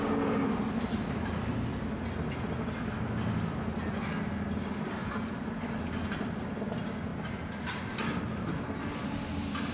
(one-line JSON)
{"title": "Tidy View Dairy Farm, Freedom, WI, USA - Windstorm at the largest dairy farm in Wisconsin", "date": "2013-05-11 18:54:00", "description": "Over 8000 cows live inside the sheds here at the Tidy View Dairy farm, the largest of many industrial milk factories in Wisconsin, a state rich in protein. Windstorm rattled cages, ventilation turbines... upset the herd, startled birds... The stench of all that manure and fermenting silage is powerful enough miles away. Imagine what the cows inside these sheds have to put up with night and day. This is NOT a free range farm.", "latitude": "44.37", "longitude": "-88.26", "altitude": "222", "timezone": "America/Chicago"}